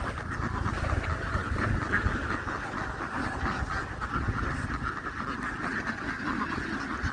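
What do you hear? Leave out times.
A large flock of hundreds of domestic ducks quacking all at once in a dense, continuous chatter, with a low rumble underneath.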